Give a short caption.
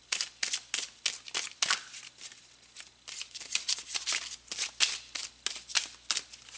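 A tarot deck being shuffled by hand.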